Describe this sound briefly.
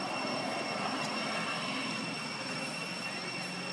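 Outdoor ambience.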